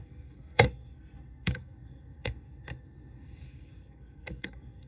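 Hands handling and tapping a smartphone: about seven sharp clicks and taps at irregular intervals, two of them close together near the end.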